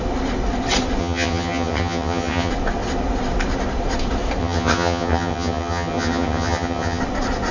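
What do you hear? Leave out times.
Marker pen writing on a paper notepad: a run of short, irregular scratching strokes as words are written out, over a faint steady hum.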